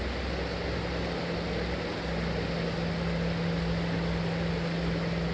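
Steady rush of running creek water, with a low steady hum and an unsteady low rumble underneath.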